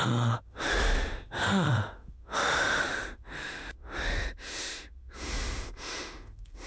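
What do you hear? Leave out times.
A wounded man breathing heavily in ragged gasps, about a dozen breaths in a row.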